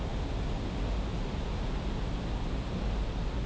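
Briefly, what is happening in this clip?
Shelled corn pouring from a grain trailer's hopper gate onto a steel grate over a receiving pit: a steady rushing hiss over a low rumble.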